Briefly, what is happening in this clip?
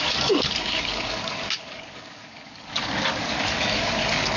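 Wort pumped through the recirculation arm of an all-in-one electric brewing system, pouring and splashing steadily onto the grain bed in the malt pipe during the mash.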